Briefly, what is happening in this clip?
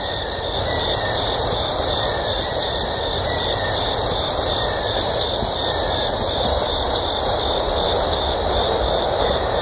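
Steady high-pitched drone of an insect chorus.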